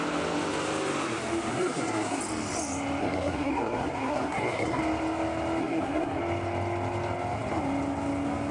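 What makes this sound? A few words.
race car engine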